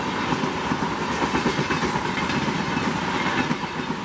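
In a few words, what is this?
diesel train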